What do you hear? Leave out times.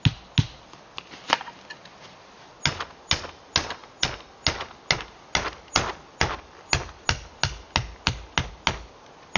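Wooden tarp stakes being driven into the forest floor with the back of a hatchet.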